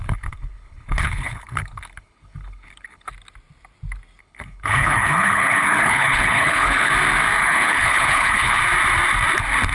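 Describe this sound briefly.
Onboard sound of a radio-controlled speedboat under way: a loud, steady rush of water and wind over the hull, with a motor whine that rises and falls in pitch as the throttle changes.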